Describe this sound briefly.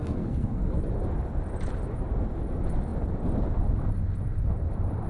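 Wind buffeting the microphone of a camera moving along a road, a steady low rumble with a few light clicks.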